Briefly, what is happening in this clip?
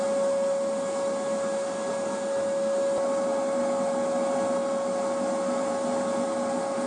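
A Ridgid shop vacuum switches on, spins up and runs steadily as dust extraction for a table saw.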